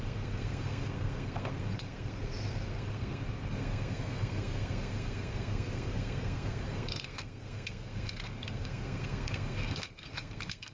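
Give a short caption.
A steady low mechanical hum runs throughout.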